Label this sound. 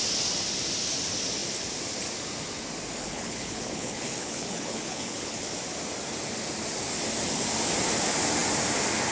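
wind and surf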